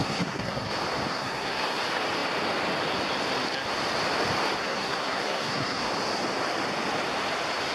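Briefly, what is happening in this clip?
Gulf surf washing steadily onto the beach, with wind on the microphone.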